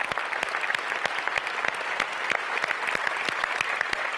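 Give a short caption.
A large audience applauding: a dense, steady standing ovation of many hands clapping.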